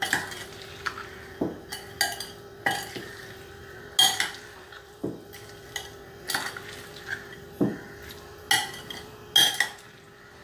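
Metal spoon stirring chopped mango pickle in a glass bowl, clinking irregularly against the glass, with two louder clinks about four and nine seconds in.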